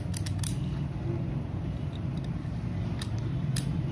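Small metal slingshot parts clicking and tapping as they are handled, several clicks in quick succession near the start and two more about three seconds in, over a steady low hum.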